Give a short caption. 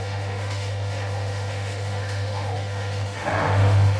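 Gorenje WA72145 front-loading washing machine.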